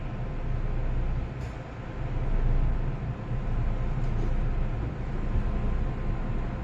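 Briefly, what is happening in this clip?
Interior of a Hong Kong MTR M-Train car as it pulls away from a station: a steady low rumble.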